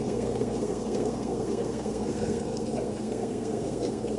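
Aquarium filter running: a steady low hum with water flowing. A short low bump comes right at the start.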